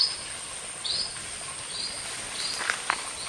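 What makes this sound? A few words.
bird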